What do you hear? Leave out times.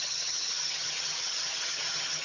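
Handheld angle grinder running steadily with its grinding disc pressed against the steel blade of a khara, sharpening it: a high whine over the hiss of disc on steel, with a few brief dips as the pressure eases.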